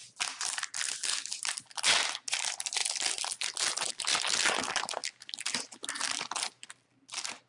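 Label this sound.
card pack wrapper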